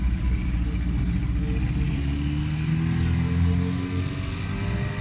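Small outboard motor on a jon boat running steadily, then speeding up with a rising pitch about two seconds in as the boat pulls away.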